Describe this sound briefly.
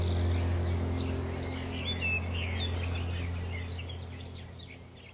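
Birds chirping and twittering over a steady low hum.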